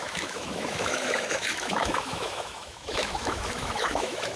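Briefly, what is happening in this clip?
Small lake waves lapping and splashing irregularly against a pebble beach and driftwood logs.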